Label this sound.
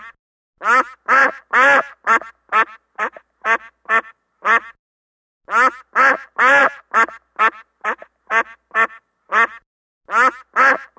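duck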